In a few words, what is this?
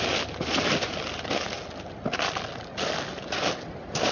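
footsteps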